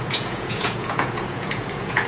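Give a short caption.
Small, irregular clicks and crackles of medicine packaging being handled and opened by hand, over a steady low hum.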